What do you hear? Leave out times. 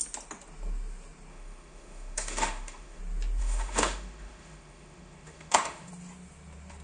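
Irregular clicks and light knocks of objects being handled on a workbench, with a couple of low thumps.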